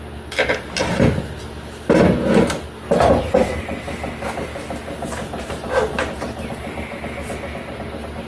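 Hand tools and a light fixture housing being handled on a wooden table: a run of short knocks and clicks in the first four seconds, the loudest just after two seconds, and one more about six seconds in.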